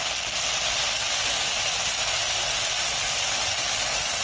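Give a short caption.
Chunks of meat sizzling in hot oil in a non-stick frying pan, a steady frying hiss.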